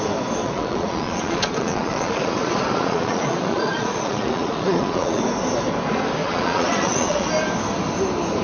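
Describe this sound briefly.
Electric 1/10-scale RC touring cars with 17.5-turn brushless motors racing on a tarmac circuit. Their motors whine in high-pitched sweeps that rise and fall as the cars accelerate and brake through the corners.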